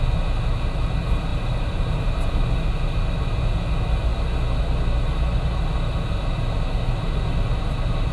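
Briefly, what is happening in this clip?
Steady fan-like whir and hiss from workbench equipment.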